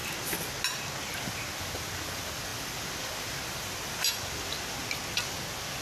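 Cutlery clicking now and then against plates and a glass at a meal, a few sharp clinks with the loudest about half a second in and again past the middle, over a steady background hiss.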